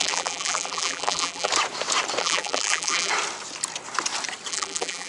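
Kayak paddle strokes: a quick run of small, sharp splashes and drips as the blade dips into the sea, dense at first and thinning out after about three seconds.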